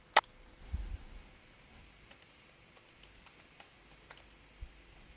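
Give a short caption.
Computer mouse clicks and keyboard typing: about five sharp separate clicks spread out, with faint runs of light key taps between them, over near silence.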